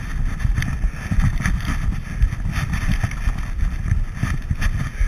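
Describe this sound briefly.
Skis running through deep powder snow, heard muffled through a GoPro Hero2 action camera: a constant low rumble with irregular soft thumps and scrapes.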